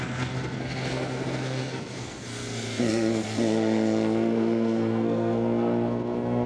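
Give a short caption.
Škoda 120 rally car's four-cylinder engine running hard at high revs as it passes.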